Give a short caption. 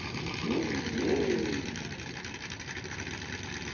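A 1972 Ford Torino's 466-cubic-inch big-block Ford V8 idling.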